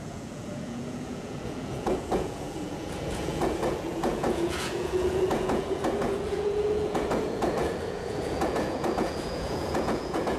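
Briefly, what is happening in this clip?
Tokyu Toyoko Line electric commuter trains running through the station.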